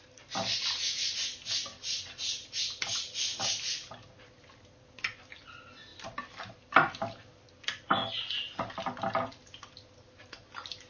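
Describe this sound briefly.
Hands mixing and massaging raw lamb fillets in an oily marinade of olive oil, balsamic vinegar and whole-grain mustard, making wet squelching and slapping sounds.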